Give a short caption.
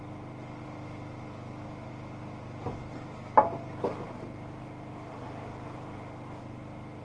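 Wooden shiplap floorboards being handled and set in place: occasional wood-on-wood knocks over a steady mechanical hum.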